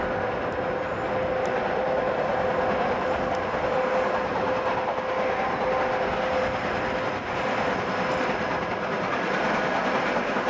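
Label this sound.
freight train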